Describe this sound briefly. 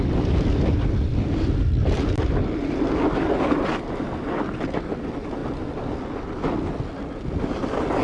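A Rocky Mountain Blizzard 20 fat bike rolling on studded Vee fat tires over packed snow, with wind buffeting the microphone. Under a steady low hum there are scattered small knocks and rattles as the bike goes over bumps.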